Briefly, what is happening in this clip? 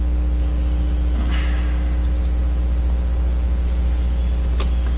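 Steady low electrical hum from the recording setup.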